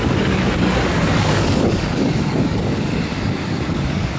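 Steady low vehicle rumble with wind buffeting the microphone.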